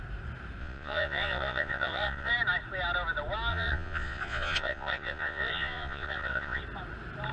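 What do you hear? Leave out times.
Wind rushing over the microphone of a camera worn in paragliding flight, a steady low rumble.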